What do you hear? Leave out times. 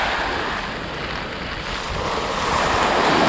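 Small waves breaking and washing up a sandy beach.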